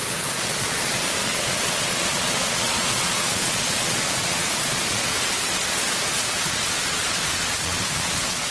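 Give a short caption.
Heavy rain falling steadily, with runoff water pouring down the street and over the steps.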